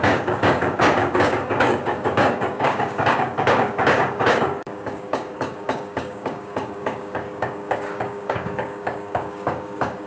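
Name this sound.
hammering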